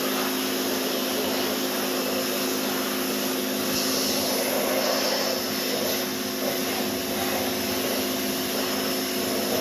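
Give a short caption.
Pressure washer running steadily, its motor giving a constant hum under the hiss of the water jet spraying the van's bodywork.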